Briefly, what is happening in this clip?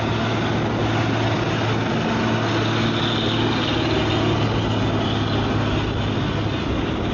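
Heavy diesel trucks and other traffic grinding uphill past the roadside, engines working on the steep climb, with a steady wash of engine and tyre noise.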